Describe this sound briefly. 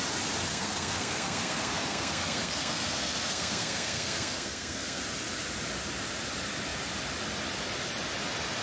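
Aira Force waterfall: a steady rush of falling water.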